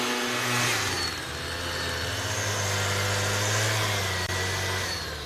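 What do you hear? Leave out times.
Two-stroke engine of a backpack motorised mist blower running at steady high speed while fogging insecticide.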